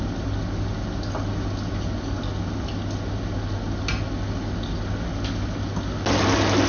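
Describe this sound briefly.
Pork in a sauce simmering in a wok: faint bubbling over a steady low hum.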